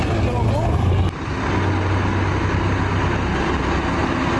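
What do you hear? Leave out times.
Scania heavy trucks' diesel engines running as they pull away and drive past, with the engine note rising and falling.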